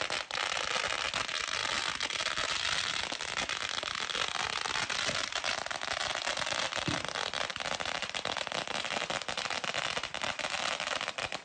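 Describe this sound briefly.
Ground fountain fireworks spraying sparks, with a steady hiss and dense, rapid crackling pops that run on without a break.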